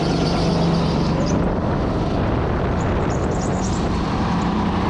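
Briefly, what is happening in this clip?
Go-kart engine running hard around a lap, its pitch climbing on the straights and dropping as the throttle is lifted for corners, several times over.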